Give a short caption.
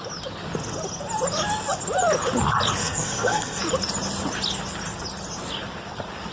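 Puppies playing, giving scattered short whines and yips.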